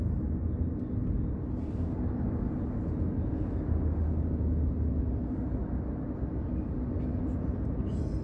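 Steady low engine and road rumble of a city bus driving, heard from inside the passenger cabin.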